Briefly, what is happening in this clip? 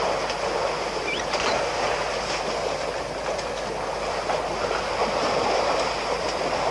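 African elephants splashing and sloshing as they wallow in muddy shallow water.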